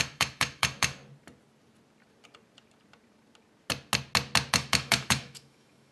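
Mallet tapping a brass punch to drive a stopping pin out of a rifle's wire stock: two runs of about eight quick, light taps, roughly four a second, the second run starting about three and a half seconds in.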